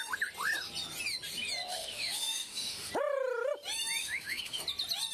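Caged white-rumped shamas singing a rapid, varied stream of whistles, slurred glides and trills, several phrases overlapping. About halfway through comes a louder, wavering note lasting about half a second.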